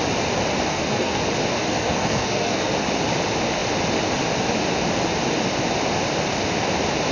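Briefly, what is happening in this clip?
River water pouring over low rock ledges in small waterfalls, a steady, even rushing that does not change.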